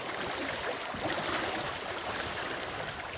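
River current rushing steadily past, an even wash of water noise.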